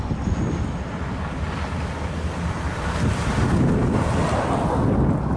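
Wind buffeting the microphone, with a car passing close by: its tyre and engine noise swells about three and a half seconds in and fades again before the end.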